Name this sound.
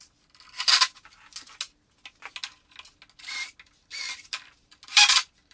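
power tool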